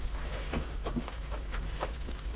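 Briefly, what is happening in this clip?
Close-miked eating: a person biting into soft braised pork belly and slurping and chewing noodles.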